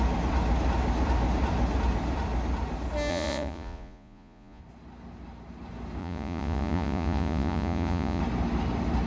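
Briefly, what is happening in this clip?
Heritage diesel locomotive engine running with a heavy low rumble.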